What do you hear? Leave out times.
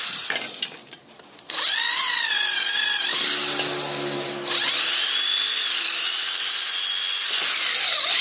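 Corded electric drill running in several bursts with short pauses, its whine rising and falling in pitch as the bit bites into and drills out the pop rivets on a motorcycle racing exhaust muffler's metal shell.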